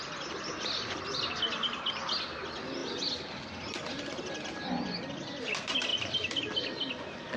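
Pigeons flapping their wings as they fly about a pigeon tower, with small birds chirping throughout and a few sharp flutters about three and a half and five and a half seconds in.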